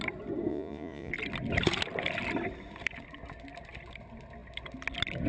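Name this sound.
underwater water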